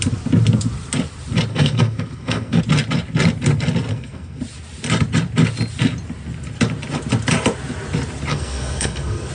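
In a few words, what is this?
hand tool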